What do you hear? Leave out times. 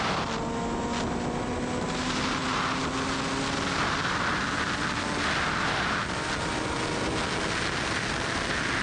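Kawasaki Ninja ZX-10R's inline-four engine pulling.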